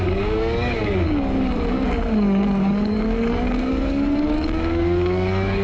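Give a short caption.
F2 racing sidecar's engine heard on board.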